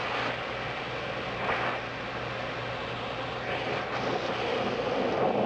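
Vacuum cleaner running, a steady motor hum under a rush of air at the hose nozzle that swells and changes a few times and is loudest near the end.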